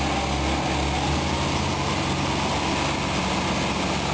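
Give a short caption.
Diesel engines of two farm tractors, a Claas-Renault 110.14 and a John Deere 6930, running steadily as they tow a stuck beet lorry, the engine note shifting a little now and then.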